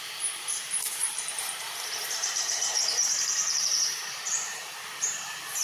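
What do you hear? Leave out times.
Outdoor wildlife ambience.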